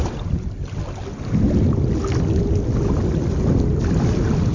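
Wind buffeting the microphone, a rough low rumble that picks up to a stronger, steady gust about one and a half seconds in, over small waves lapping on a rocky lakeshore.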